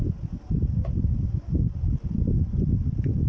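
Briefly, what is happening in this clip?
A low, uneven rumble, with a few light clicks of a metal spoon against a bowl as food is eaten from it.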